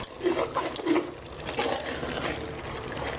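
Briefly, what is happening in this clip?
A steady rushing hiss.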